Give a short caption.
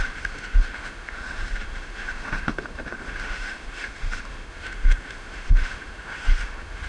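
Shallow water swishing around a wading angler's legs, a steady hiss, with irregular dull thumps on the microphone.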